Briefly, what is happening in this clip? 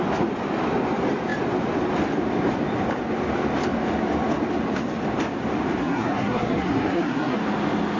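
Heritage diesel locomotives, NSW 47 class 4716 and 42 class 4204, hauling a passenger train slowly into the platform: engines running and wheels clicking over points and rail joints, growing a little louder as the locomotives come close.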